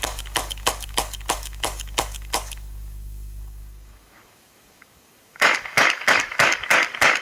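An Alfa Carbine .22 LR revolver-action carbine is fired rapidly, about three shots a second: a string of about nine shots, a pause of about three seconds, then a second, louder string. The action cycles without a jam.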